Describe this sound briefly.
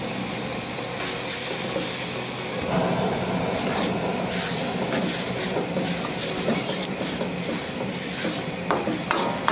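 Sauce of onions, garlic, ginger, chillies, sweet soy sauce and coconut milk sizzling in a hot wok.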